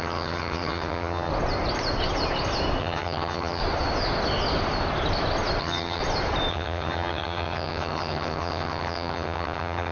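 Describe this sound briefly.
Outdoor nature ambience: a steady rushing noise, with small birds chirping in short repeated phrases on and off.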